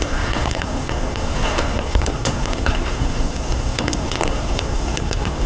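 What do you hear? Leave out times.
Wood campfire crackling.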